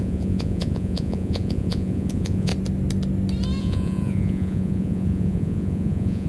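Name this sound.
cat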